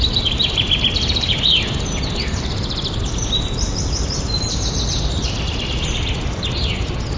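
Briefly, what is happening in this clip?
Birds chirping and calling, with many quick trills and a few sliding whistles, faint over a low steady hiss.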